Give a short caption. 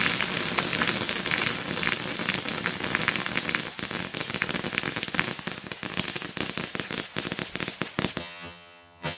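Consumer firework going off with dense, rapid crackling of many small pops.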